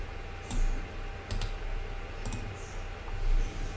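A few faint computer mouse clicks, about a second apart, over near silence.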